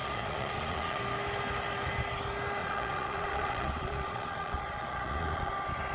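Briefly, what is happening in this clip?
Diesel engine of heavy farm machinery running steadily at constant speed, with a steady whine held at one pitch over the engine's rumble.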